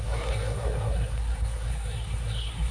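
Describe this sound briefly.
Outdoor ambience: a steady low hum.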